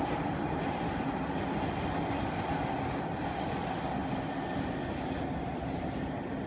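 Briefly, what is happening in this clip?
Kawasaki C151 MRT train running, heard from inside the passenger car: a steady rumble of wheels on track with low, steady hum tones underneath.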